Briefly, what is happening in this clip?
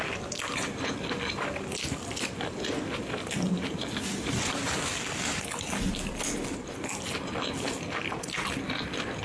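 Close-miked chewing of soft steamed momos (dumplings), with many sharp, irregular wet clicks and smacks of the mouth.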